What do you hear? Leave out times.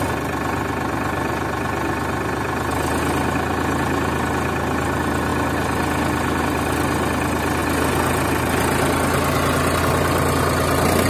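Sonalika DI 740 tractor's diesel engine running under load as the tractor, stuck in deep mud with its rear wheels caked, tries to drive free.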